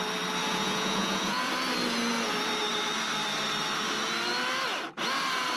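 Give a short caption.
Milwaukee M18 cordless chainsaw cutting through a log, its electric motor whining steadily under load.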